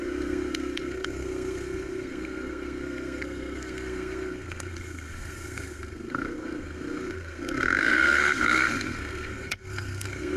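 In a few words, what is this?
ATV engine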